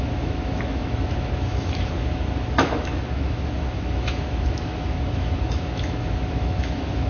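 Steady low room hum, with a ceramic bowl set down on the table about two and a half seconds in and scattered light clinks of chopsticks against dishes.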